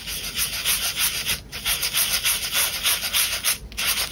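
Wet paintbrush scrubbing water into a soft pastel swatch on sketchbook paper: faint, quick scratchy back-and-forth strokes, several a second, with two brief pauses.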